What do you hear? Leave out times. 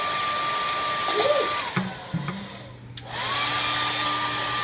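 Handheld hair dryer blowing with a steady whine, switched on and off in four long runs with short breaks between. Its pitch rises as it starts and falls away as it stops.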